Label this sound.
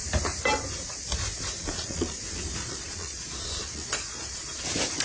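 dough handling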